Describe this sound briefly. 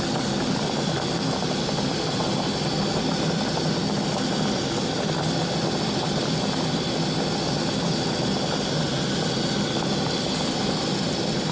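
Pot of beef and pork sinigang broth at a rolling boil, bubbling steadily.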